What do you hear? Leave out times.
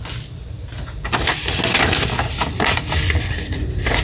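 Squares of thin origami paper being handled and folded diagonally in half, with crisp rustling and many small ticks and crackles as the sheets flex and the creases are pressed.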